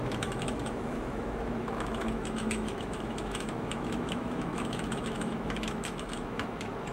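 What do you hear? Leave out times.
Stock Cherry MX Board 3.0S mechanical keyboard with Cherry MX Red linear switches being typed on continuously at a brisk pace: a steady stream of key clacks, with no stabilizer rattle or hollow case resonance.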